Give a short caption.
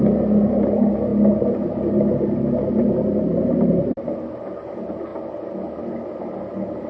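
Motor hum heard underwater, most likely from a boat's engine, a steady drone with several pitched layers.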